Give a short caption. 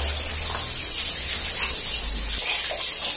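Kitchen tap running, water splashing into a bucket as vegetables are rinsed by hand under it. A few knocks and scrapes come first.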